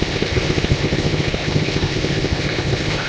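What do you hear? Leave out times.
Homemade band sawmill running steadily.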